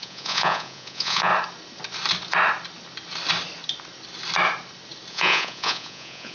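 Kitchen knife slicing a carrot into julienne strips on a wooden cutting board: about nine sharp knocks of the blade on the board, irregularly spaced roughly a second apart.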